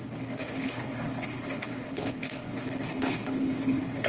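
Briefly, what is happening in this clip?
Small metal clicks and scrapes from a lock pick and tension tool working the sliders inside a Vidmar slider lock's keyway. The clicks are irregular.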